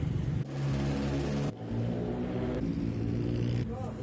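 Street traffic: a vehicle engine running with a steady low hum as motor traffic passes close by.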